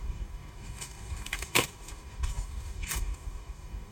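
A few faint, sharp crackles and rustles from a small fire of cherry bark and wet sticks being lit, the clearest snap a little under two seconds in. The fire is catching only slowly because the wood is very wet.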